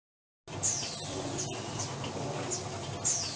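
AFM-540A semi-automatic box-lid making machine running: a steady mechanical clatter that starts suddenly just under half a second in, with a short high falling squeal repeating about every two and a half seconds.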